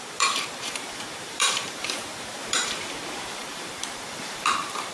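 A utensil clinking against a baking dish as bread pudding is dished up: four sharp clinks about a second apart, a fainter one between the last two, and small scrapes after them.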